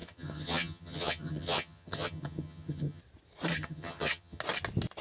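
A curved knife scraping the skin off a bottle gourd in short strokes, about two a second.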